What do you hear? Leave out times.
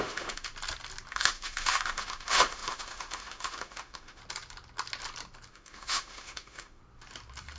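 Foil wrapper of a Panini Contenders Optic basketball card pack crinkling and tearing as it is opened by hand, in many short, sharp crackles and rustles.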